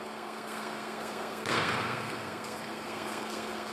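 A basketball struck once on a free throw: a single sharp knock about one and a half seconds in, followed by a short echo in the gym. A steady low hum runs underneath.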